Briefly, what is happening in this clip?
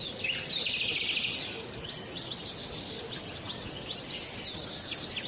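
Hot water poured in a thin stream from a gooseneck kettle into a ceramic teacup holding a tea bag.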